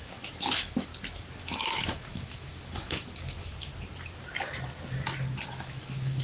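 Kittens eating: faint, irregular chewing clicks and crunches, loudest about one and a half seconds in.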